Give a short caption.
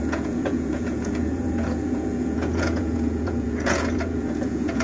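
Mini excavator's diesel engine running steadily under hydraulic load as it digs, with scattered sharp knocks from the working arm and bucket.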